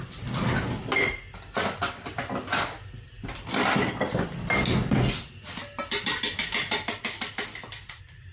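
Metal cutlery clattering in a kitchen drawer, then a fork beating an egg in a small stainless steel bowl: a quick, even run of clinks, about eight a second, for a couple of seconds.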